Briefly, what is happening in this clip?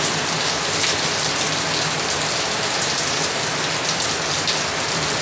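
Steady rain falling, a continuous hiss with many individual drops tapping on surfaces.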